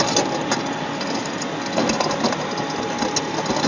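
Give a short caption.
Underwater sound inside a crab pot: a steady hiss with irregular clicking and scratching from crabs' shells and legs knocking against each other and the wire mesh, plus a faint steady hum.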